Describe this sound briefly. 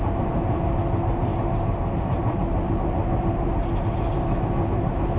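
John Deere 550K crawler dozer at work: its diesel engine runs steadily at a constant pitch, with light, irregular clicking over it.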